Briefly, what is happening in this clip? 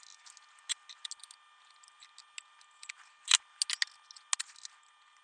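Needle-nose pliers and small hand tools clicking and scraping on an amplifier's circuit board.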